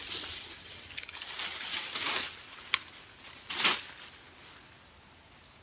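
Leaves and twigs rustling and crackling as a long stick is pushed through dense shrubs, with a sharp snap about three seconds in and a brief rustle just before four seconds.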